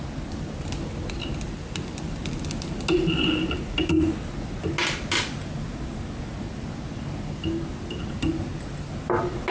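Light metallic clicks of fly-tying tools as a whip finisher ties off the thread on the hook, with the thread being snipped. The sharp clicks come in a cluster about two and a half to five seconds in, with two more near the end.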